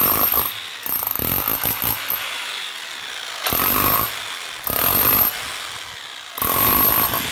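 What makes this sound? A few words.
demolition hammer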